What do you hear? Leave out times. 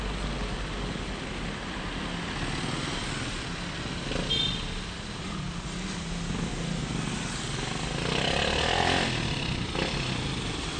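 Busy street traffic, with cars and motorcycles passing steadily.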